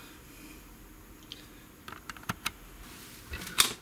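A few light, sharp clicks and taps from close hand work on a small circuit board, scattered over a quiet background, with the loudest click near the end.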